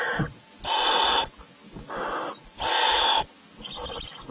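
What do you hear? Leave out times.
Barn owl chicks begging for food.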